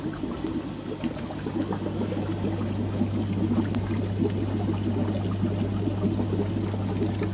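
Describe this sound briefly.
Aquarium water trickling and bubbling steadily, over a low steady hum.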